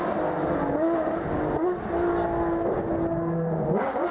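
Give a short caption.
Ferrari FXX K V12 engines at full throttle.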